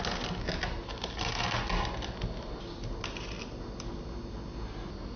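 Chef's knife cutting through a crispy fried shredded-potato pancake, two passes of crackling crunch followed by a sharp tap about one and a half seconds in. A few faint crackles follow as the cut wedge is pulled free.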